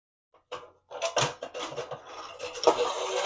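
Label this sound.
room heater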